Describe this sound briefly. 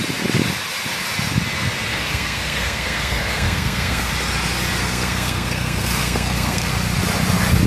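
Steady hissing outdoor background noise, with a few soft low thumps.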